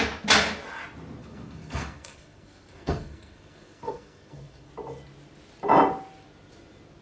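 Household handling noises in a kitchen: a series of light knocks and clatters, about nine in all, as things are moved about and set down on the counters. The loudest comes near the end, with a short ring after it.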